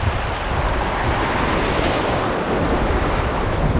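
Shallow surf washing over a rocky reef flat, with wind rumbling on the microphone: a steady, even rush of noise.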